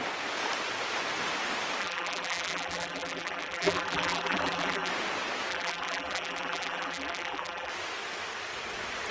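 Steady rushing of water, with a soft swell in level about three and a half seconds in.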